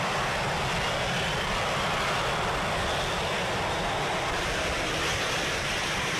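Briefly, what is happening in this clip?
Twin jet engines of a CF-18 Hornet fighter at taxi power.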